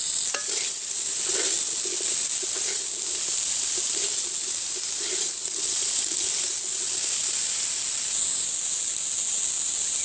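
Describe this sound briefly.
Steady sizzling hiss from freshly washed, still-wet drumstick (moringa pod) pieces in a hot metal wok, with a few short clicks and knocks from the pieces against the pan.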